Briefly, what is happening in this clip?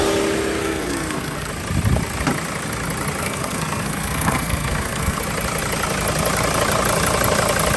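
Mercedes T1N Sprinter diesel engine idling with the air conditioning running.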